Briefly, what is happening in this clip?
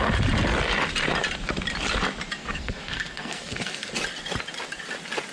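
Crunching and scuffing on a dry gravel dirt trail: footsteps and a small child's bike being pushed along, with light clicks and rattles.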